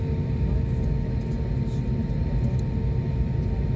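Jet airliner heard from inside the cabin while rolling on the ground: a steady low rumble with a steady engine hum over it.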